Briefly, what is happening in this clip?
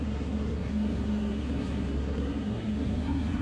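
Ventrac 4500Z compact tractor's engine running steadily at low speed.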